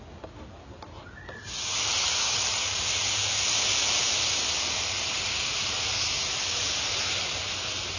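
Broth poured into a wide pan of hot, freshly toasted risotto rice, hissing and sizzling with a rush of steam. It starts suddenly about one and a half seconds in, is loudest a couple of seconds later, then slowly dies down. This is the first addition of broth to the toasted rice.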